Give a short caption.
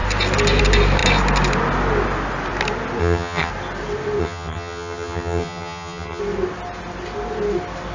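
Pigeon cooing.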